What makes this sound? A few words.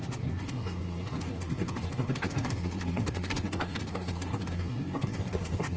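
kitchen utensils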